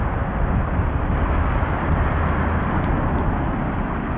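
Steady rushing noise of a rainy street: rain and car tyres hissing on wet asphalt, over a low rumble.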